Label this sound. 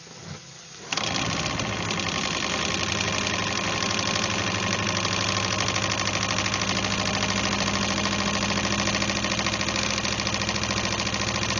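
water pump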